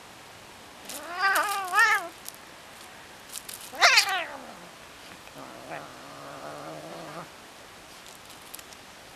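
Tabby cat meowing three times: a wavering two-part call, then a sharp call falling steeply in pitch, then a lower, drawn-out call.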